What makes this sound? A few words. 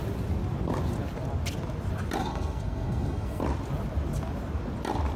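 tennis ball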